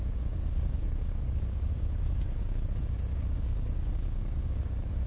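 Typing with long fingernails on a laptop keyboard: light, irregular key clicks in short flurries, over a steady low hum.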